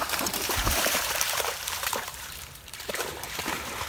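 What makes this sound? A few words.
dog splashing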